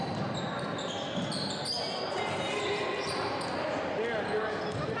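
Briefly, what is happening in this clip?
Basketball being dribbled on a hardwood gym floor during a game, with repeated bounces, short squeaks from sneakers, and voices from players and spectators echoing in the large hall.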